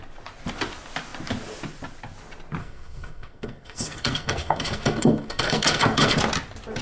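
Australian Shepherd rubbing and scuffling its damp coat against a wooden door frame and floor: a run of rustles and small knocks, busiest and loudest from about three and a half to six seconds in.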